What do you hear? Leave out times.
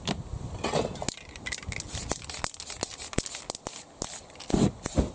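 Sheets of paper and a painted board being handled and lifted off a work surface: rustling, crackling and scraping.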